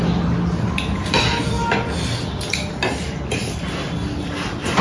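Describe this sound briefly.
Forks and spoons clinking and scraping against ceramic plates in scattered light clicks, over a low steady hum.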